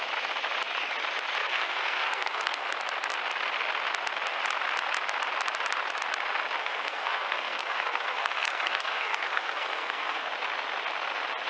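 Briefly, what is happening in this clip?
Steady rushing wind noise in the open cockpit of a biplane in flight.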